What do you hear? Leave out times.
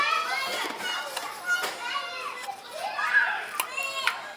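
Several children's voices overlapping throughout: shouting, calling and chattering as they play.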